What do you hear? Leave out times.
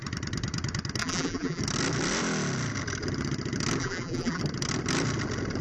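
Yamaha V Star 650 Custom's air-cooled V-twin through Vance & Hines Short Shots pipes, with the carburettors not yet re-jetted.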